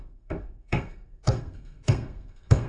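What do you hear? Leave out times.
Hammer blows on the head of a double-bit axe held upright, driving the head down onto its wooden handle.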